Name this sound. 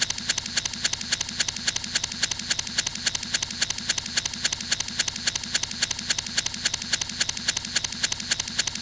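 audio loop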